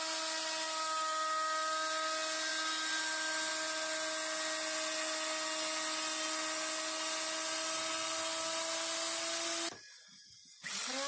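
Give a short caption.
Handheld electric router running at full speed with a steady high whine as it is guided through solid oak.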